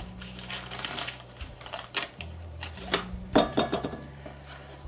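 Knife cutting through the crisp baked filo crust of a strudel, the pastry crackling in a run of irregular crunches, the loudest about three and a half seconds in.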